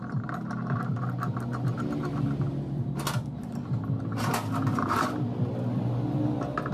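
Small steel wrench clicking against a nut and bolt as an angle grinder's head is fastened to a steel bracket, followed by several sharp metal clanks as the steel parts are handled and set on a steel plate. A steady low hum runs underneath.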